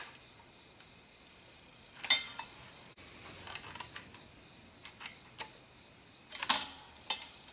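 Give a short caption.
Small metal parts of a carburetor throttle linkage clicking and clinking as the rod is fitted onto the throttle levers by hand and with a small tool. The clicks are scattered.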